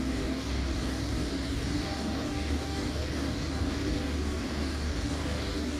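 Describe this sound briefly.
Abrasive blasting in a sandblast cabinet.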